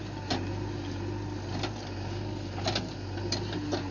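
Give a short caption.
JCB 3DX backhoe loader's diesel engine running steadily, its revs rising and falling several times as the hydraulics work the backhoe arm. Frequent short cracks and knocks run through it, from branches and roots snapping as the machine tears out trees and brush.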